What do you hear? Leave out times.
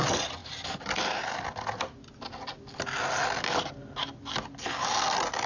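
Scissors cutting construction paper, with the sheet rustling as it is turned and handled.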